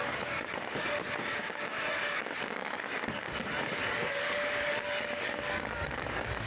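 Fireworks display going off: a dense, continuous crackling with many sharp pops from bursting shells.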